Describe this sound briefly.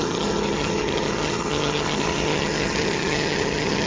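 Small gasoline portable generator engine running just after being started.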